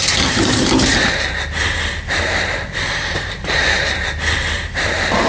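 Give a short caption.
Scattered clicks and crackles over a low hum.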